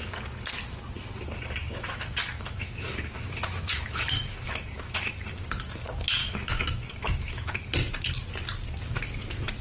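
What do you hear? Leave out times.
Close-miked eating of spaghetti in tomato sauce with chicken parmesan: wet chewing and slurping of noodles, with a metal fork clinking and scraping on a ceramic plate. Short clicks run throughout.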